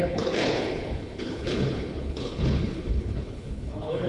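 A run of dull thuds and knocks on a wooden squash court, several a second apart, with faint voices in the background.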